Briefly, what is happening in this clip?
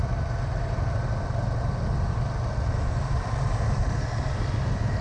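A small vehicle engine running steadily under way, with a constant low drone and road noise.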